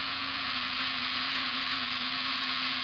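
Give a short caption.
Tigercat H855C tracked harvester working radiata pine logs: its diesel engine runs steadily under a loud rushing machine noise as the processing head handles the logs.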